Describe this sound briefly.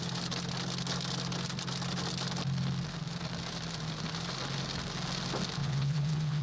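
Large hailstones hitting the car's roof, windshield and body in a dense, steady rattle, heard from inside the cabin while driving.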